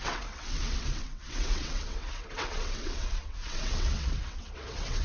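Paint roller on an extension pole rolling PVA primer across a textured drywall ceiling: a rasping swish with each stroke, about five strokes roughly a second apart, over a low rumble.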